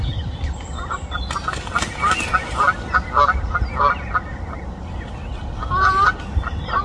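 Canada geese honking on the water: a run of short, repeated honks, two or three a second, with one louder call about five and a half seconds in, over a steady low rumble.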